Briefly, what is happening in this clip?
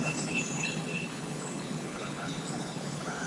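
Several songbirds chirping and whistling, short overlapping calls throughout.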